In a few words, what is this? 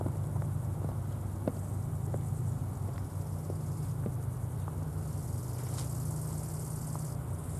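cricket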